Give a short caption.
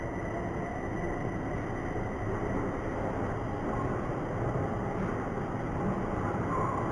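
Bucharest Metro train running between stations, heard from inside the carriage: a steady rumble of wheels on rails and running noise.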